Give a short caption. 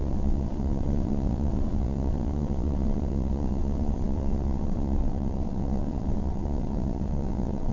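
Steady engine and road noise of a moving car, heard from inside the cabin, with a low hum and no sudden changes.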